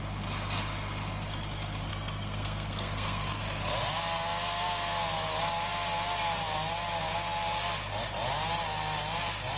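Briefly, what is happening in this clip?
Gas chainsaw cutting into a large ash trunk.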